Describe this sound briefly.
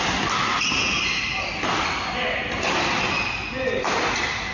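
Badminton rally.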